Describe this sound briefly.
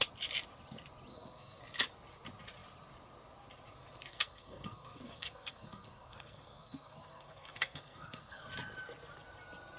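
Steady high-pitched insect chorus throughout, with scattered sharp knocks and clicks.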